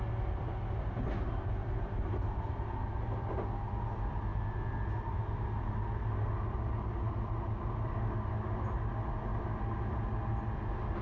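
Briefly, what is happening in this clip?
Interior running sound of a Sotetsu 12000 series electric train under way.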